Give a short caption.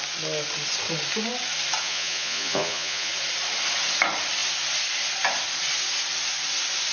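Meatballs, peppers and onions sizzling steadily in a frying pan over a gas flame.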